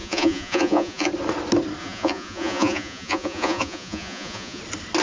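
Metal clicks and taps, about two a second, as the lid of a small metal paint can is worked and pried open with a hand tool on a steel truck tailgate, with a louder clatter near the end.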